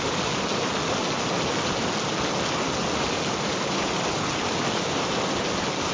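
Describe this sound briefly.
Steady rainfall: an even, unbroken hiss of rain with no changes or breaks.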